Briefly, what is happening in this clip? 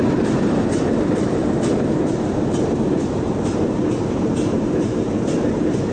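Train wheels rolling over jointed track.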